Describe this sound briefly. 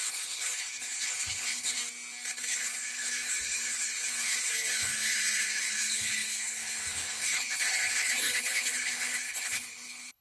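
Electric power tool motor running at a steady pitch while abrading a rusted metal part, with scraping and ticking contact noise over the motor tone.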